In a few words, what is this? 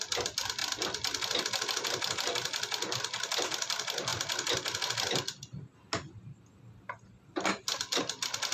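sewing machine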